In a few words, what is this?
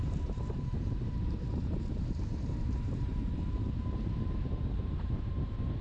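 wind noise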